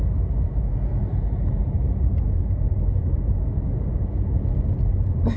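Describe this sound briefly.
Car cabin noise while driving: a steady low rumble of engine and tyres on the road.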